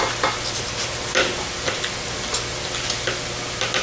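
Scattered light clicks and taps of plastic spring clamps being opened and fitted by hand, the sharpest about one and a half seconds in and a quick cluster near the end.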